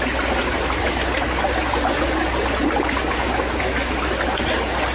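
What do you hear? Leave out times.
Shallow stream running steadily over rocks, with scattered short clicks standing out here and there.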